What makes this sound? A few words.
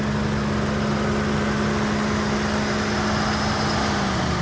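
car engine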